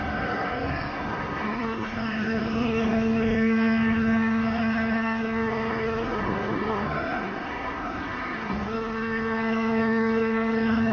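Horizontal wood chip baler's hydraulic pump unit running, a steady even hum with a couple of faint knocks.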